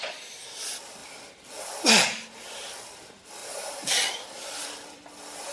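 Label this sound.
breathing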